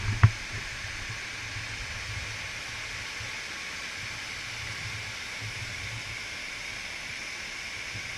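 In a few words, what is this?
bicycle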